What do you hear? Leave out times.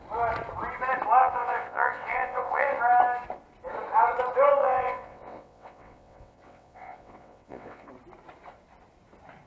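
Indistinct shouting voices of players, with isolated sharp cracks of airsoft fire.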